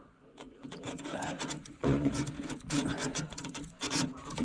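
Fishing reel being worked against a hooked catfish: rapid mechanical clicking and whirring over a steady low hum, louder about two seconds in and again near the end.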